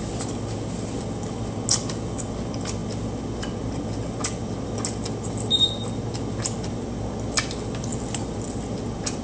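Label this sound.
dishes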